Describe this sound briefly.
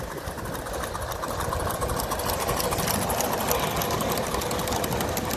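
Live steam garden-scale model train, a Bowande LMS Jubilee steam locomotive hauling a rake of carriages, running past.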